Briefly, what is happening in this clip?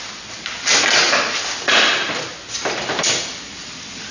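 Clicks and scraping rasps of a Jeep Liberty's plastic front grille being handled as its screws come out and it is tilted forward off its clips.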